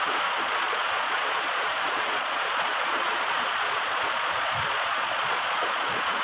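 Steady rain drumming on a corrugated metal roof: a loud, even rushing noise with no let-up.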